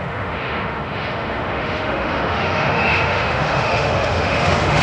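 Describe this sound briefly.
Bombardier CRJ regional jet's twin GE CF34 turbofans passing low overhead on approach.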